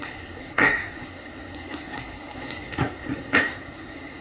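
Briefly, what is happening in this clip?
A deck of tarot cards shuffled by hand.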